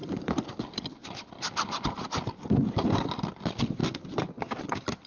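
Handling noise from a plastic DVD keep case being opened and the disc taken out: a run of irregular clicks, taps and knocks, thickest about two and a half seconds in.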